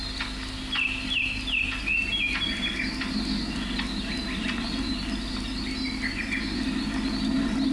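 Jungle ambience from a film soundtrack played back off a screen: a bird gives a run of short falling chirps about half a second in, over scattered insect clicks and a steady low hum.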